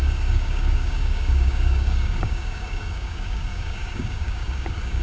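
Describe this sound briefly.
Car driving slowly, heard as a steady low rumble of engine, tyre and wind noise.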